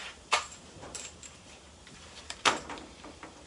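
A few faint, short clicks and knocks, the clearest about half a second in and near three seconds in, over a low steady hum.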